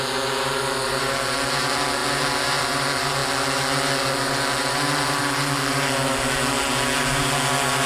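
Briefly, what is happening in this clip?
DJI S800 hexacopter's six electric motors and propellers humming steadily in flight.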